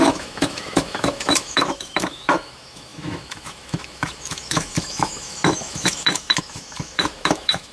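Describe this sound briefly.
Granite pestle grinding and pounding a spice paste in a granite mortar.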